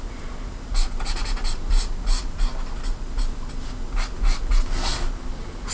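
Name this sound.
marker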